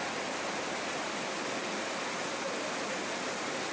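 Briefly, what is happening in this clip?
Steady rush of water from a FlowRider surf simulator, its pumped sheet of water pouring fast up the padded slope under the riders' bodyboards.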